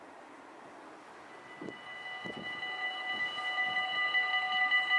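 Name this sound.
crossing bell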